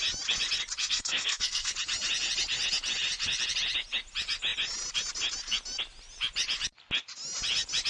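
Dense, rapid chirping and twittering of many small birds, a bird-trapping lure call (pikat burcil) made to draw small birds in. The notes come in quick, high repeated bursts, with a brief break about six and a half seconds in.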